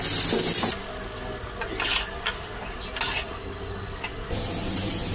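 Fried rice sizzling in a hot pan just after the stove has been switched off. The sizzle cuts off suddenly about half a second in, leaving only a few faint, scattered clicks.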